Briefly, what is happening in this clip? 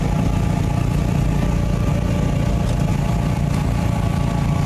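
Engine of a moving open-sided passenger vehicle running steadily, heard from a passenger seat.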